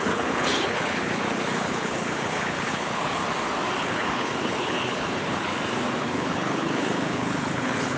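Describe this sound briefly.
GE ES43ACi diesel-electric locomotive running as it approaches with a freight train, a steady rumble mixed with surrounding traffic noise.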